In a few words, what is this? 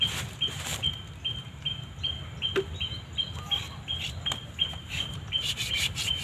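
stick handling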